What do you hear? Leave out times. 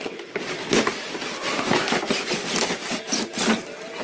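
Cardboard and plastic packaging of a box set being handled: irregular rustling and small clicks.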